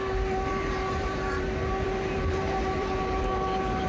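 One long note held at a single steady pitch without a break, over a murmuring crowd.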